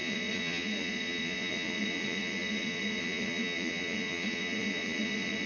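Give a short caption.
Hydraulic test rig with a 12V proportional valve running.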